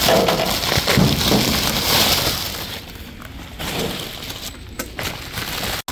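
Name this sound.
plastic packaging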